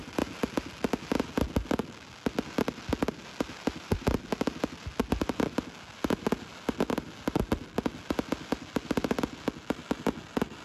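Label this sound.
fireworks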